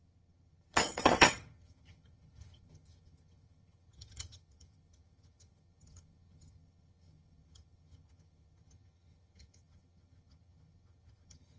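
Metal hand tools and fasteners clicking and rattling as a homemade metal adapter plate is fitted to a two-stroke engine's intake for a crankcase pressure test. A loud burst of rapid rattling clicks comes about a second in, followed by scattered light ticks and taps, over a steady low hum.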